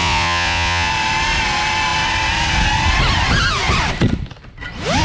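GEPRC Cinelog35 cinewhoop FPV drone's brushless motors whining, their pitch rising and falling with the throttle. About four seconds in, the throttle is cut: the whine drops sharply and almost fades, then the motors spool back up with a rising whine near the end.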